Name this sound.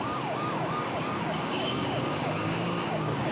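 siren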